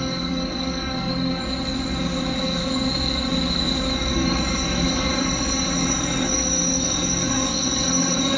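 Railway wheels squealing against the rails as the train runs through a curve: a steady, high-pitched squeal of several held tones over the low rumble of the moving train.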